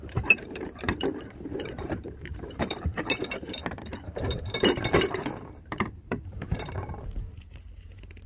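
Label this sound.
metal tubes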